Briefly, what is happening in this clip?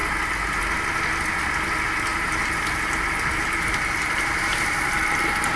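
Yamaha F100 four-stroke outboard, a four-cylinder engine, idling steadily at an even, unchanging speed.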